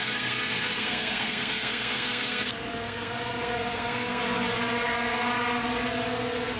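DJI Mini 3 Pro drone hovering, its propellers giving a steady hum of several tones. The sound changes abruptly about three seconds in and shifts again near the end, as recordings with aftermarket AliExpress propellers and genuine DJI propellers alternate. The aftermarket propellers, which lack the genuine ones' rubber tips, give a sharper sound.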